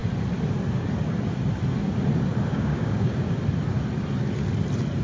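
Steady low rumbling background noise, with a faint click near the end.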